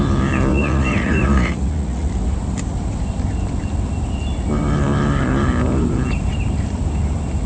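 A cat growling twice, each a drawn-out growl of under two seconds, the first at the start and the second about four and a half seconds in: a cat guarding a found scrap of food from the cats around it.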